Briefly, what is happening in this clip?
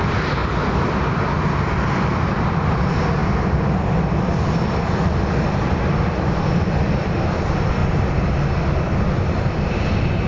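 Airliner engines running loud and steady, heard close by.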